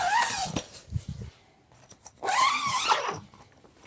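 Zipper on a heavy canvas bed cover being pulled open in two long strokes, each a rasping glide that rises and falls in pitch, with a few soft thumps of the canvas between them.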